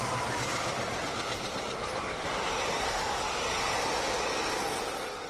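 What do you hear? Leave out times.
Diesel locomotive passing with a freight train.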